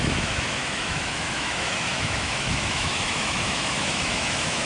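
Paulina Falls, a waterfall on Paulina Creek, rushing steadily: an even, unbroken hiss of falling water.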